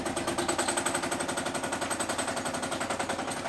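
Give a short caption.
Lanz Bulldog tractor's single-cylinder two-stroke engine running with a rapid, even knocking beat.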